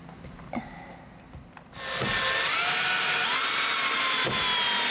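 Cordless drill driving a 2-inch screw through a hinge plate into wood. After about two seconds of small handling clicks the drill motor starts and whines steadily for over three seconds, its pitch stepping up twice and then sagging slightly as the screw is driven home.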